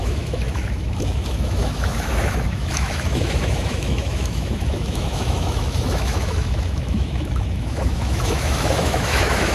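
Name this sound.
lake waves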